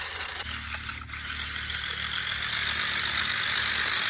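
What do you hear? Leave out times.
Toy RC rock crawler's small electric drive motor and gearbox whining as it crawls over dirt and rocks.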